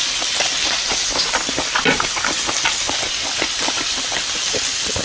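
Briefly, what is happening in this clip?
Pork belly sizzling on a grill tray, a steady hiss, with chewing, lip-smacking and chopstick clicks over it.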